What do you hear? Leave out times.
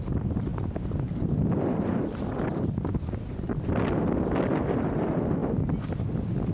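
Wind buffeting a Garmin Virb 360 camera's microphone during a ski descent, a continuous rushing noise that swells and eases, mixed with skis hissing and scraping over the snow.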